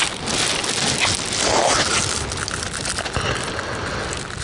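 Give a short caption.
Shingle pebbles crunching and clattering under hands and knees as they shift.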